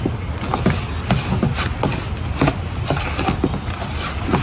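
A utensil scraping and clicking against a bowl as a dry, crumbly oat-and-sugar topping is stirred, with quick irregular light clicks.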